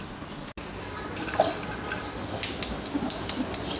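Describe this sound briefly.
Scattered clinks and knocks of kitchenware: a metal slotted spoon and boiled eggs tapping against a steel pot and a glass bowl of water, some clinks ringing briefly.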